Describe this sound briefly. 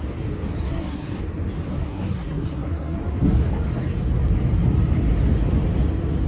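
R46 subway car running along the track, heard from on board.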